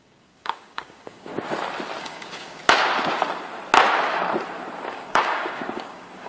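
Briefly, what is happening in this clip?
Fireworks going off in quick succession.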